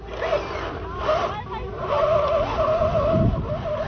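Small electric motors of an SG 1203 1/12-scale RC drift tank whining as it climbs a steep dirt slope; the pitch wavers up and down with the throttle. Wind buffets the microphone with a low rumble.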